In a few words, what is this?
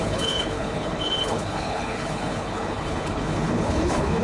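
tram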